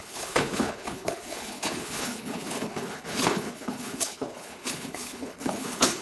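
Cardboard boxes being handled: rustling and scraping of cardboard and plastic packaging, with many light knocks and taps as boxes are moved around inside a large cardboard carton.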